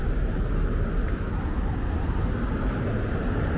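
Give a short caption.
City street traffic.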